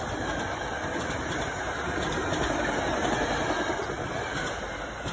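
Locomotive-hauled passenger coaches rolling past at close range: a steady rush of wheel-on-rail noise, easing slightly near the end as the train pulls away.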